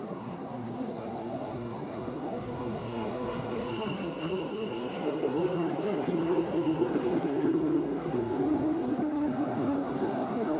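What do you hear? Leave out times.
Seibu 2000 series electric train running along the station platform.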